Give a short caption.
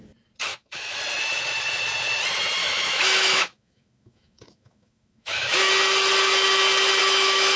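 Milwaukee cordless drill boring small holes through the metal pin terminals of a car door chime module: a short blip.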